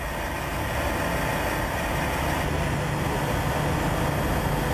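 A steady low drone with a noisy hiss over it, swelling in just before and then holding level.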